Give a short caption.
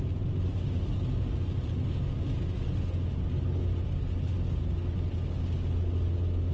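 Chevrolet Corsa Wind's engine droning steadily at highway cruise, heard from inside the cabin, over tyre noise on the wet road and heavy rain on the car.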